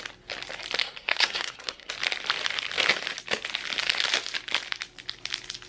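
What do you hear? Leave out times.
Plastic ice-cream-bar wrapper crinkling as it is torn open and handled, the bar pulled out and the wrapper wound around the stick.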